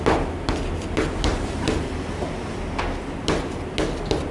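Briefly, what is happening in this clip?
Chalk writing on a blackboard.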